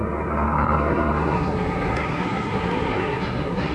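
Steady outdoor city noise: a low, even rumble, with a faint hum over the first two seconds.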